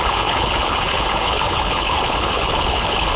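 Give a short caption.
Small woodland brook babbling steadily as it spills over a low step among fallen leaves.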